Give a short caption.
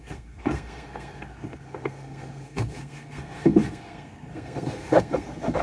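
A cloth rubbing and wiping over a car's plastic centre console and dashboard, with scattered light clicks and taps, over a low steady hum.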